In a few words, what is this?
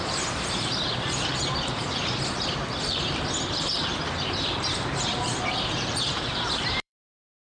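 birds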